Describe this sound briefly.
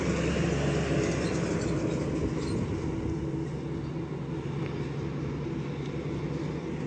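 Heavy diesel trucks and other traffic passing on a highway.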